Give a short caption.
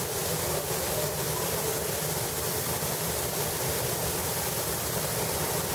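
Paint spray gun on a painting robot's arm spraying, a loud steady hiss, over a low steady rumble.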